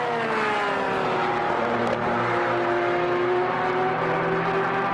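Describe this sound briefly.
Endurance race cars, GT cars and Le Mans prototypes, passing at racing speed, several engines overlapping as they rev and shift gears.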